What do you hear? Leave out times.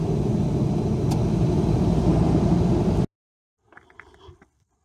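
Steady vehicle engine and road noise heard from inside a slowly moving car.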